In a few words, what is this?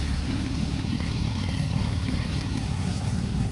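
jeep engine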